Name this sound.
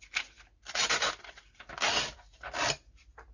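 paper tearing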